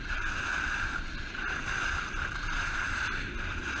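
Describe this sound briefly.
Skis sliding and scraping over packed snow, with wind rushing over an action camera.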